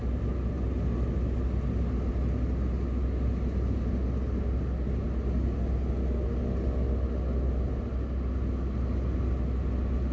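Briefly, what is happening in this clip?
A car driving steadily along a highway, heard from inside: a constant low rumble of road and engine noise.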